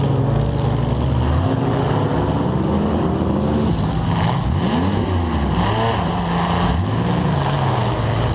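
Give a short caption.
A demolition derby car's engine, heard from on board, revving up and down again and again as the car drives and manoeuvres.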